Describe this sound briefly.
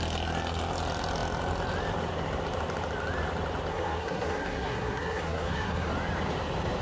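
Blue diesel passenger train passing close by on a curve: its engine drones as it approaches.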